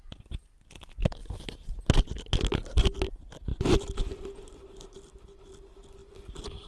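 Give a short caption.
Metal spoon scraping and knocking against a metal kadhai while stirring thin curry gravy, in irregular strokes and clinks.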